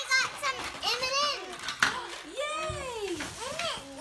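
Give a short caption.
Small children's voices: high-pitched chatter with rising and falling pitch throughout.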